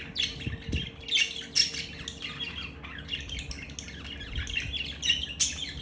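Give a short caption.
Budgerigars chattering with rapid, high chirps and squawks, with bursts of wing flapping.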